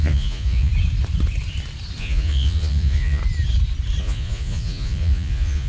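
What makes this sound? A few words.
birds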